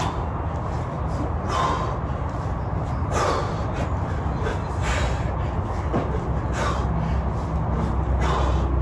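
A man's hard, rhythmic breathing during heavy kettlebell swings: a short forceful exhale about every 1.7 s, one with each swing of a 32 kg bell, over a steady low hum.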